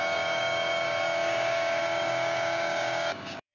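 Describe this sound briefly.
A CNC milling machine's end mill cutting a metal mold core under flood coolant: a steady whine of spindle and cut.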